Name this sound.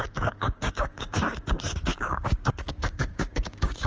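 cutlery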